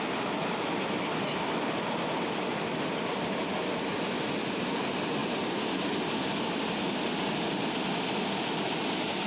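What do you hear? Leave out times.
Sogi Falls, a broad waterfall spilling over rock, and the rapids below it.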